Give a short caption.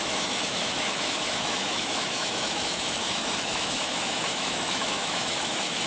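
Rotary bottle filling machine running.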